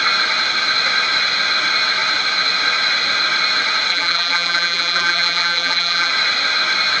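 Model LNER P2 steam locomotive's DCC sound decoder playing a standing steam engine's steady hiss through the model's small speaker, with a faint quick ticking underneath.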